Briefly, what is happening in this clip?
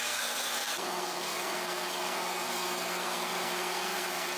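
Belt grinder grinding a steel machete blade: the abrasive belt hisses steadily against the steel over the low hum of the motor.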